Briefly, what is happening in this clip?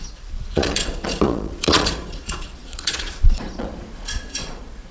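Metal scissors cutting through soft yeast dough to divide it into pieces: irregular short snips and clicks, with dough being pulled apart on a wooden board.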